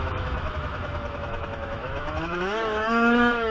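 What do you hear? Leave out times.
Kawasaki KX65's small two-stroke single-cylinder engine revving hard under way.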